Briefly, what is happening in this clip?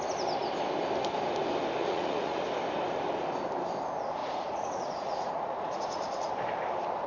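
Small woodland birds chirping in short high bursts several times over a steady rushing background noise, with a couple of faint clicks.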